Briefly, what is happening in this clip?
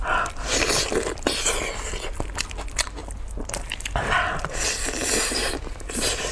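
Close-miked mouth sounds of eating sticky braised pig's trotter: chewing and lip-smacking, with wet tearing as the meat is pulled apart, broken by many short sharp clicks.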